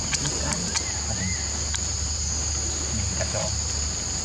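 Steady, high-pitched insect chorus droning without a break, with a few faint clicks and one short chirp about one and a half seconds in.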